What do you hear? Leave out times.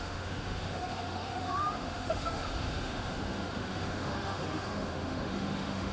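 Outdoor ambience: a steady low hum with faint, distant voices.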